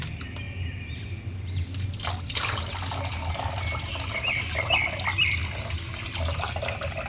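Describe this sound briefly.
Water splashing and sloshing in a plastic basin as toy figures are moved and dunked, with short bird chirps recurring in the background.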